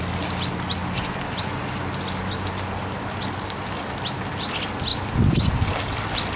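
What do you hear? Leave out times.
Small birds chirping, many short high calls scattered throughout, over a low steady hum.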